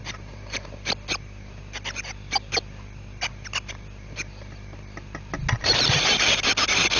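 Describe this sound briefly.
Blue tit nestlings shuffling about in a wooden nest box: scattered short scratching and rustling sounds of the chicks moving on the nest material and wood.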